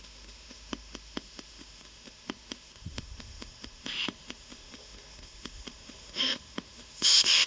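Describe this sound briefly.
PSB7 spirit box scanning the AM band through a small speaker: a fast, uneven run of clicks over faint static.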